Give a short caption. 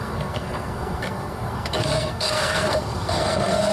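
Cordless drill driving a small screw into a mini-fridge's inner side wall.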